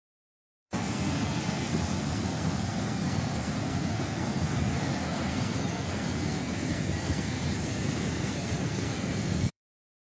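Ocean surf breaking and washing onto a beach, a steady rushing that starts about half a second in and cuts off abruptly near the end.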